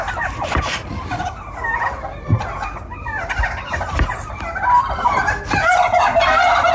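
Kitchen knife cutting through a tomato on a wooden cutting board, each slice ending in a light tap on the wood, five times about every second and a half. Turkeys gobble behind it, getting louder from about halfway through.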